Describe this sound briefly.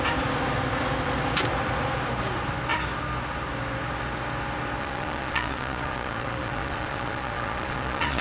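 Putzmeister trailer concrete pump running steadily while pumping concrete, its engine holding a steady pitch.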